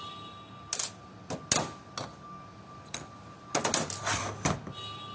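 Sharp metallic clicks and clinks of tools and car A/C compressor parts handled on a workbench: a few separate taps in the first half, then a quick cluster of clatter in the second half.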